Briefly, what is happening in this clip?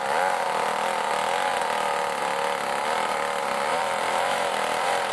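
Vintage two-man chainsaw running under load as it cuts through a log.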